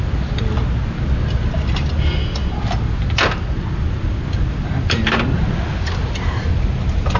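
Spark plugs and tools clinking as they are set down on the car's metal body panel: a few sharp clinks, the loudest about halfway through, over a steady low background rumble.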